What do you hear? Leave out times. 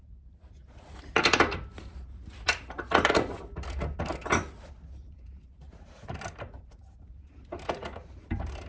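Socket ratchet clicking in quick spells as it snugs down the nuts on a bench vise's half-inch mounting bolts under a wooden workbench, with knocks of the tools against the bench. There are three spells of work.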